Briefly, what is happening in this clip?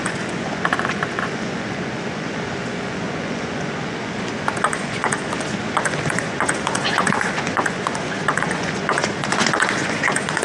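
Table tennis ball clicking.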